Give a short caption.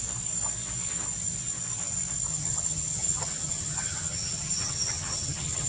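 Steady high-pitched single-tone insect drone in tropical forest.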